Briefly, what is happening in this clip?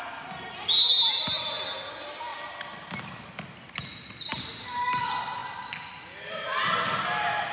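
Basketball game sounds in an echoing gymnasium.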